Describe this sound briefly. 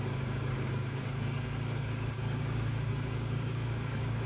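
ATV engine running steadily under way, with a low, even drone.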